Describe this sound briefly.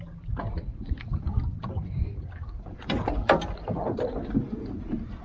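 Knocks and thumps on an aluminum boat's deck and gunwale as a landed catfish is handled.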